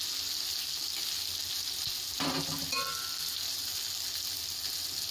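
Urad dal fritters (bara) deep-frying in hot oil in a kadai, a steady sizzle. About two and a half seconds in comes a loud metal clank, then a brief ringing tone.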